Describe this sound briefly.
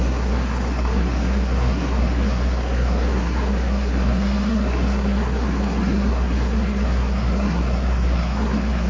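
A steady low machine hum.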